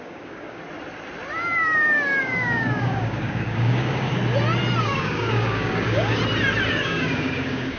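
Four-wheel-drive's engine running at low revs, coming in about two and a half seconds in and then holding steady. High sliding calls sound over it several times.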